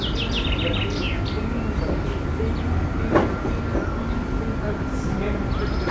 Bus Station, Nova Gorica, Slovenia - Birds and folk chatting
Recorded under a big tree in the main bus station near the Bus bar.